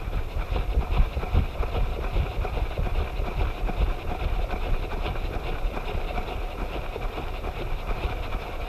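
Low rumble of wind buffeting and jostling on a GoPro strapped to a running dog's harness, with irregular thumps as the dog bounds through long grass.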